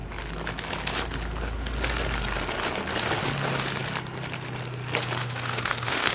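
Clear plastic saree packaging and a paper photo card crinkling and rustling as hands handle them, with many small crackles.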